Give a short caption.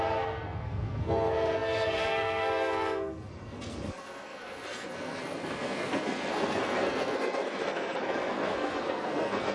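Diesel freight locomotive approaching and sounding its multi-note air horn in five blasts, the last two close together, over the deep rumble of its engine.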